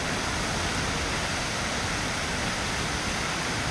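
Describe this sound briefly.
Fountain jets splashing steadily, an even rush of falling water.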